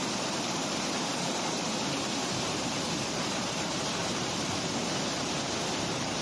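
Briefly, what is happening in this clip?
A steady, dense rush of cobblestones sliding and pouring out of a barge's hold during unloading.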